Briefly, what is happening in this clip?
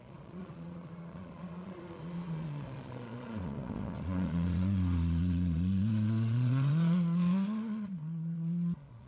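Rally cars passing one after another at full throttle, the engines revving up and dropping back through gear changes and lifts, with tyre squeal and gravel spraying.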